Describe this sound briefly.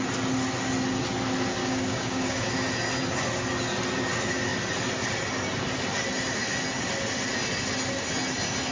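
Wood pencil shaping planer running steadily, its cutters planing wooden pencil stock: a continuous dense cutting noise over a steady low hum and a fainter high whine.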